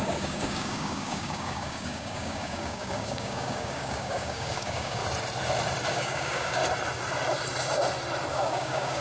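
Toyota Fortuner's engine running under load as it struggles up an off-road track: a steady low drone with rough, crackling noise over it, and a brief louder knock about eight seconds in.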